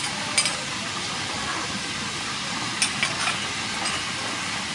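Chili sauce sizzling in a frying pan of hot oil, a steady hiss, with a few light clicks of a spoon against a bowl.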